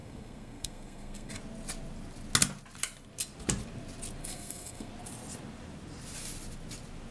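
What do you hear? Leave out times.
Paper strips rustling as they are handled, with a few sharp clicks of a desk stapler fastening the paper loops together.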